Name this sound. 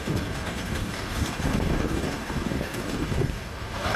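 train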